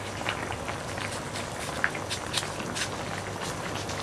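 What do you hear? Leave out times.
Broth of chicken, carrot and burdock simmering in a frying pan: a steady faint bubbling crackle.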